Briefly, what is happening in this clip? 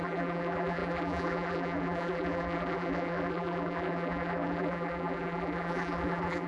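Sightseeing boat's engine running steadily as the boat moves along the shore, a loud even noise with no clear beat.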